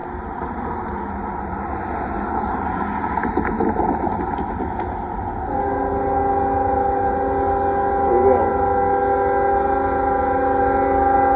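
Horn of an approaching Union Pacific freight locomotive, heard from a distance. About halfway through it sounds one long blast, a chord of several notes at once that holds to the end and grows slowly louder as the train nears the crossing. Before the blast there is only a rough background rumble.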